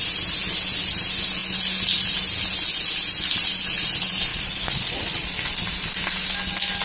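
Bread slices deep-frying in hot oil, a steady sizzle. A few light clicks of the metal slotted spoon against the pan come in the second half.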